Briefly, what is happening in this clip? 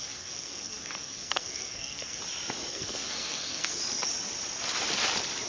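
Steady high-pitched drone of forest insects, with scattered footsteps, twig snaps and leaf rustling from someone moving through undergrowth.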